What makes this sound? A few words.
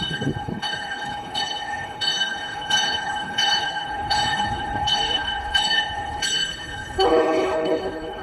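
train horn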